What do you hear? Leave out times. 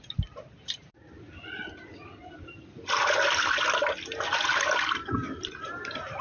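Water splashing in a clay bowl as cut carp pieces are washed by hand, in several loud bursts.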